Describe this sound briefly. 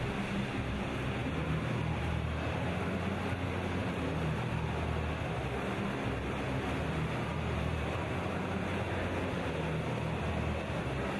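Swimming race in an echoing indoor pool hall: a steady wash of splashing water and crowd noise over a low hum.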